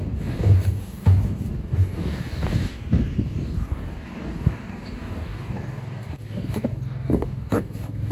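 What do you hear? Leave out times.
Cotswold stones being handled and set into mortar: irregular knocks of stone on stone and scrapes, over a steady low mechanical hum.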